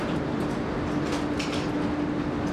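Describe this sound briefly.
Tea-factory processing machinery running: a loud, steady electric-motor hum with one clear tone over a mechanical rattle, with scattered clicks and knocks.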